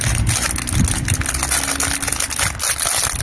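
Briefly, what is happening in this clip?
Clear plastic packaging bag crinkling and rustling as it is handled and opened, in several irregular bouts.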